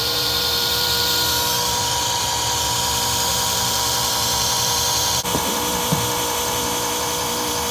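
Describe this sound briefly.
Carter electric fuel pump mounted under an Opel GT, running steadily on key-on power with a constant buzzing whine: the newly wired pump is working.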